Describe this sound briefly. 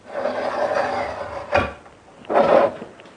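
Workbench handling noises: soft rubbing and scraping of material and tools, broken by several sharp knocks.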